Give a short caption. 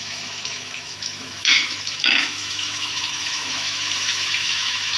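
Block of butter dropped into hot oil in a non-stick wok.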